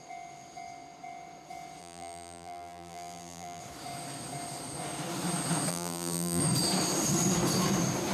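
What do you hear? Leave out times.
Japanese level-crossing warning bell ringing in quick repeated strokes while Shin-Keisei electric trains, 8800 series, pass on the curve. Two trains go by one after the other with a lull between, their wheels clattering over the rail joints and briefly squealing as the first one passes.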